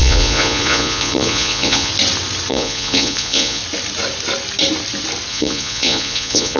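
Chopped shallot, garlic and chili sizzling in hot oil in a wok, stirred with a metal spatula that clinks and scrapes against the pan at irregular moments, about once a second.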